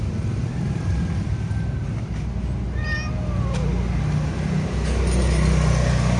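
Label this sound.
cat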